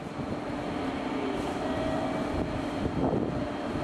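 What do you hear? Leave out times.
JR Kyushu A-Train diesel railcar (KiHa 185 series) pulling into the platform and coming to a stop, its diesel engine running with a steady rumble.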